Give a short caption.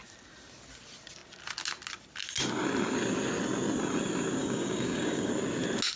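A few light handling clicks.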